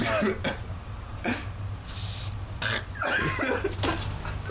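A man coughing and sputtering in several harsh bursts after an aerosol spray in the face, with a short hiss about one and a half seconds in.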